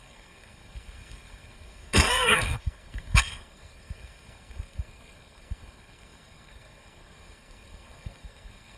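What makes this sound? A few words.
throat clearing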